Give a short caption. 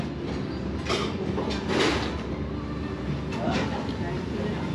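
Restaurant dining-room noise: background chatter over a steady low rumble, with several short scrapes and clinks of a metal fork and knife on a ceramic plate.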